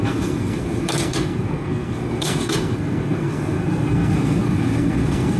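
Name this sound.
utensil clinking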